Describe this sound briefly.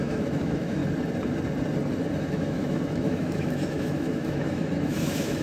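Steady low rumble of a moving vehicle.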